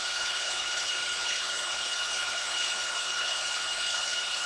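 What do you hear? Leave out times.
Cordless drill boring out the rivets on a 1968 Ford Torino shifter plate. The drill runs at a steady, even pitch in three stretches.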